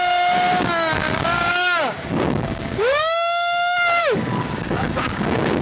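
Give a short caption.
Riders on a reverse-bungee slingshot ride screaming in high-pitched falsetto.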